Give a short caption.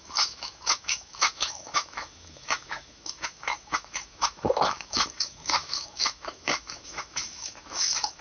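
Close-miked chewing of a person eating rice and curry by hand: a steady run of short mouth clicks and smacks, with a few louder bites now and then.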